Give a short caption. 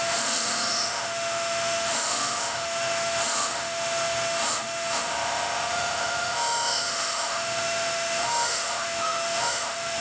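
CNC milling machine cutting a steel 1911 slide with a 1/8-inch cutter, its spindle running at about 6800 RPM. A steady spindle and cutting whine.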